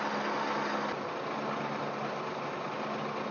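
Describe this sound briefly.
Howo crane truck's engine running with the hydraulic pump driving the rear outrigger landing legs as they extend down to the ground: a steady low hum.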